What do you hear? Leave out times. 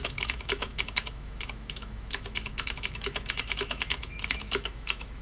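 Typing at about 60 words per minute on a Leopold FC660M keyboard with clicky Cherry MX Blue switches and PBT keycaps.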